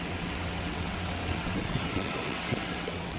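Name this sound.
boat engine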